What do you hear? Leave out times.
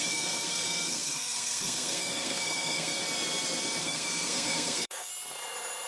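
Cordless drill boring holes through a wooden board with a wide bit.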